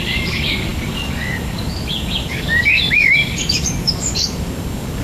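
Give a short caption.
Wetland birds singing over steady wind noise.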